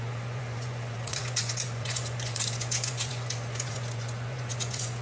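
Shrimp sizzling in a frying pan, with bursts of dense crunchy clicking from a hand seasoning grinder twisted over it, starting about a second in and again near the end. A steady low hum runs underneath.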